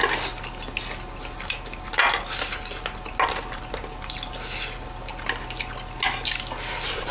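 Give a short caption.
Eating sounds: about a dozen irregular sharp clicks and wet smacks from chopsticks tapping the griddle and dishes and from chewing, over a faint steady hum.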